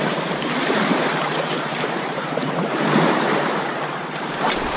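Small waves washing over a pebble shore, a steady hiss of water over stones, with wind on the microphone.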